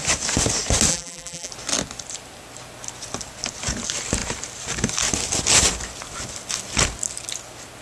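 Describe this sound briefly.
A puppy chewing and tearing at a cardboard box: irregular crackling and ripping of cardboard with sharp snaps.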